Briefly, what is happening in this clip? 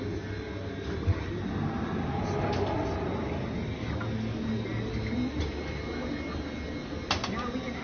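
Steady low rumble of a Spaceship Earth ride vehicle moving slowly along its track through the dark ride, with indistinct voices over it and a couple of sharp clicks.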